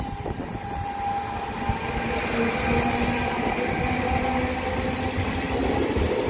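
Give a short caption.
Regional train hauled by an E464 electric locomotive rolling slowly past at a station platform: a continuous rumble of wheels and coaches on the rails.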